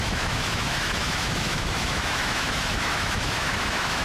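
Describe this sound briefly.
Heavy wind noise rushing over the microphone of a camera mounted on a 1999 Yamaha YZF-R6 sportbike riding at road speed, drowning out the engine.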